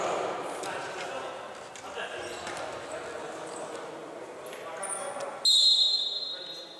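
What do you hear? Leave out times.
Indoor futsal play echoing in a large gym hall: ball kicks and bounces, brief shoe squeaks on the wooden floor, and players' shouts.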